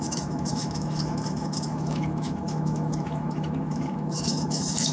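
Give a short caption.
Scattered clicks, taps and light rattles of wires, metal motor parts and small tools being handled.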